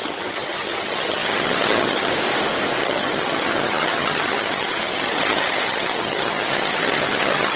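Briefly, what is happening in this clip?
Black Sea surf breaking and washing ashore, a continuous rushing noise that swells with each wave.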